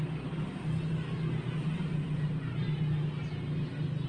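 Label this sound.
engine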